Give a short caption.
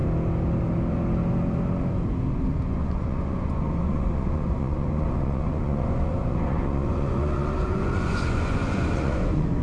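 Cabin sound of a 2017 Subaru WRX STI's turbocharged 2.5-litre flat-four accelerating on track, with steady road noise.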